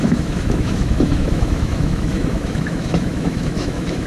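Boat engine idling steadily in neutral, with a few light knocks.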